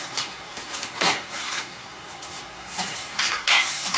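Packing material and cardboard rustling and scraping as it is handled in a shipping box: a series of short swishes, the loudest about a second in and around three and a half seconds in.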